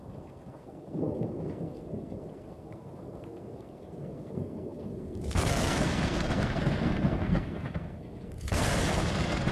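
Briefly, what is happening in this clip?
Thunder rumbling low.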